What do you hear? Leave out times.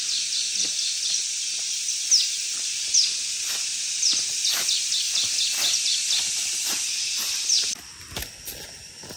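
Outdoor forest ambience: a steady high insect drone with quick runs of short falling bird chirps over it, and scattered clicks and snaps.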